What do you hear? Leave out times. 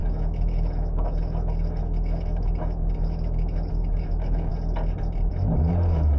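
Peugeot 106 S16 rally car's 1.6-litre 16-valve four-cylinder engine idling steadily, heard from inside the stripped cabin.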